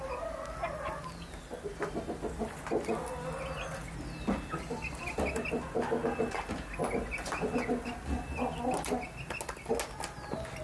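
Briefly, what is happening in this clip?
Half-grown chicks clucking and peeping in short repeated calls while they feed.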